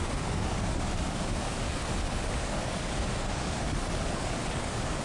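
Niagara River rapids: a steady rush of fast white water.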